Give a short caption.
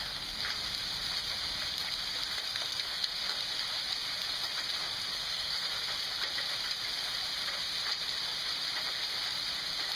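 Steady rain mixed with small hail falling on a lawn, a concrete walk and the street, with scattered faint ticks of hailstones striking.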